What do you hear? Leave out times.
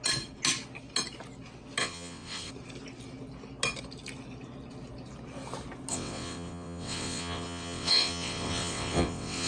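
Metal fork clinking and tapping against a dinner plate while food is eaten.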